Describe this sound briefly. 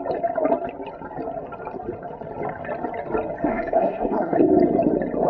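Muffled underwater sound of a scuba diver breathing through a regulator.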